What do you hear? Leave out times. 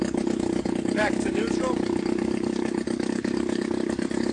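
Chrysler Sailor 180 7.5 hp two-stroke outboard motor running steadily with an even, unchanging note, its propeller in a test tank of water.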